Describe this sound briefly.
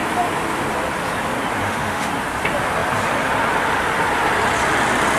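Railway level crossing with its barriers down: the warning alarm sounds over a steady rumble of traffic and rail noise.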